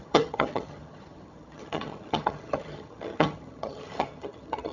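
Aluminium drill press table being handled and slid off the machine: a series of irregular sharp metal knocks and clanks, the loudest about half a second in.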